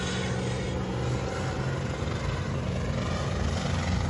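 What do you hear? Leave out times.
Lifted diesel mud trucks' engines running as they churn through deep mud.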